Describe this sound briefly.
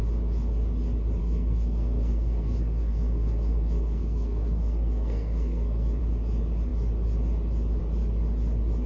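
Soft scratching of a paintbrush stroking paint onto the bare wood of a small birdhouse, over a steady low hum.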